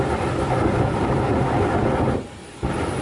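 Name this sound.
machine noise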